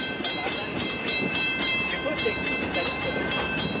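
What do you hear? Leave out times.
Freight cars rolling past on the rails with wheel clatter and rumble, while a level-crossing signal bell rings rapidly and steadily.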